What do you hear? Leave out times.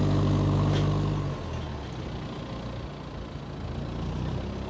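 John Deere 6430 tractor engine working a front loader.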